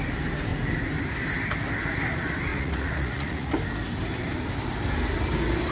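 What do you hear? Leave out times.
Onion pakoda deep-frying in a kadai of hot oil: a steady sizzle over the low rumble of street traffic.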